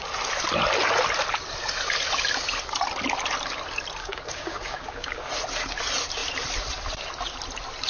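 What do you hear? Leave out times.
Hands scooping and squelching wet mud and shallow river water, with steady trickling and splashing.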